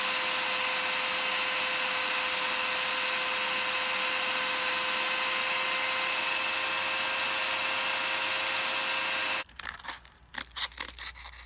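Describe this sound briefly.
Drill press spinning an abrasive wheel against the steel hammer head: a steady motor hum under a loud, even grinding hiss.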